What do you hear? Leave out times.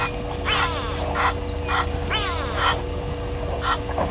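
Birds calling.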